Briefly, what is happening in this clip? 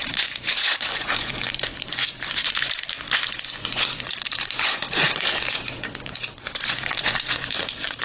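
Foil Pokémon booster pack wrapper crinkling and tearing as it is ripped open by hand, a dense run of sharp crackles.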